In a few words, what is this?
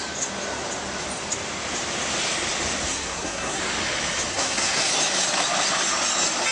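freight train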